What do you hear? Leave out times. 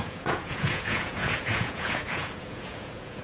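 Hands rolling bread dough back and forth on a wooden table to stretch it into a long rope: bursts of soft rubbing strokes, with a few sharp knocks of hands or dough against the wood.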